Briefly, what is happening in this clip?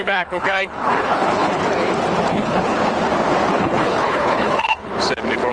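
Steady roar of highway traffic passing close by, with snatches of indistinct talking now and then.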